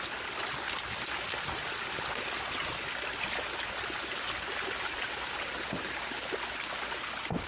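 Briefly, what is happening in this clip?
Steady rushing hiss with many scattered sharp crackles as air is driven through a bamboo tube onto a glowing iron bloom.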